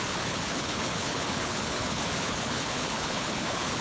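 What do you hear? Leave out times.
Waterfall water pouring down in a steady, unbroken rush.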